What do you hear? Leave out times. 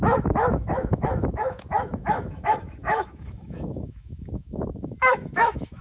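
A Hangin Tree Cowdog barking at yearling cattle it is gathering.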